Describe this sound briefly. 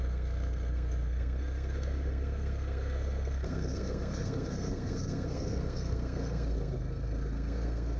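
Small Chinese 150 cc ATV engine running steadily while the quad rides along, loud and close to the microphone.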